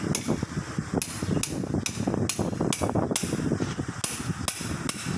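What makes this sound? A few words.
metal strikes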